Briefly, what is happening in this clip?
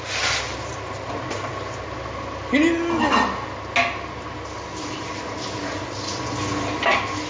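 Metal spoon clinking and scraping against a metal kadai while vermicelli upma is stirred in simmering water, with a steady low hum behind.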